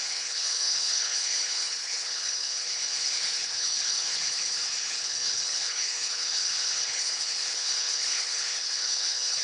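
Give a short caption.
Electric angle grinder running steadily, its disc grinding the teeth of a brush cutter's steel circular blade to sharpen them: a constant high whine over a steady grinding hiss.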